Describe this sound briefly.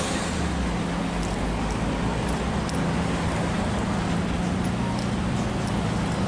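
McLaren 570S twin-turbo V8 running steadily at low revs as the car creeps by, over street traffic noise.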